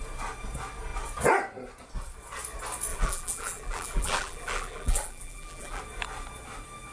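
Bernese mountain dog barking about four times at animals on a TV screen.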